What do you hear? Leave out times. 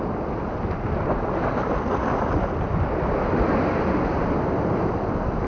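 Small sea waves breaking and washing against a rocky shore, mixed with wind on the microphone.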